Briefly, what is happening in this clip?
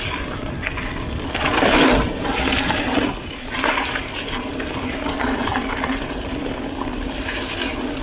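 Wind buffeting an action camera's microphone over the rush of mountain bike tyres rolling on a sandy dirt trail, with a few louder knocks and rattles as the bike goes over bumps.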